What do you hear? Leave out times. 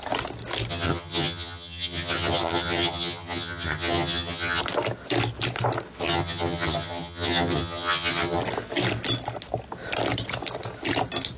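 Hands squeezing and kneading glossy metallic slime: continuous wet squelching with rapid, irregular clicks and pops.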